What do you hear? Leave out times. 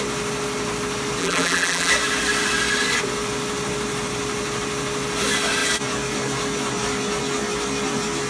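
Bandsaw running with a steady hum.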